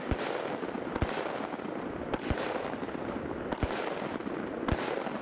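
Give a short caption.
Weco Rockstar firework battery firing a long, rapid sequence of shots.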